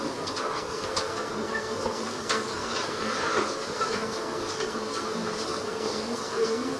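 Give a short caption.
Classroom room noise while students work on a written exercise: scattered small clicks and rustles over a steady low hum.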